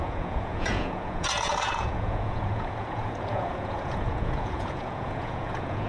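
Water sloshing and splashing in a plastic basin as fish pieces are washed by hand, with a sharp click about half a second in and a short, loud splash just after.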